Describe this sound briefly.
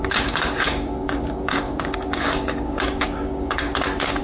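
About twenty light, irregular clicks and taps of small metal watch parts and tweezers being handled on a bench mat.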